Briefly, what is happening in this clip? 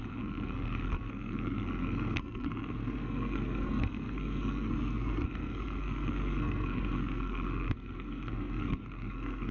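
Steady running drone and road noise of a small low-riding vehicle travelling along asphalt.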